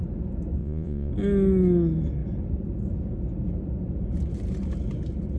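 A woman's brief 'mm'-like vocal sound, falling in pitch, about one and a half seconds in, over a steady low background rumble; faint soft rustles follow near the end.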